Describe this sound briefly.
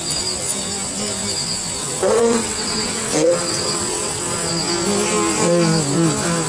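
Honeybees and a yellowjacket wasp buzzing, a low faint hum that swells into short louder buzzes several times as they fly close.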